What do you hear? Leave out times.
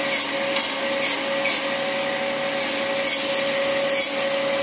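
La Minerva electric meat band saw running with a steady whine, its blade cutting through mutton ribs and bone in many short, irregular cuts as pieces are fed through.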